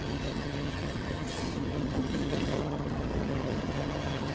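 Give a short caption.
Freight train's container flatcars rolling past close by: a steady, loud rumble and clatter of steel wheels on the rails.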